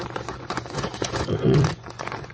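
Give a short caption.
Plastic snack bag of pork rinds crinkling as it is handled and turned over.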